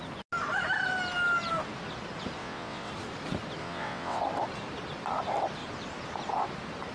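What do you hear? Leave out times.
Chickens clucking and calling in short, scattered bursts.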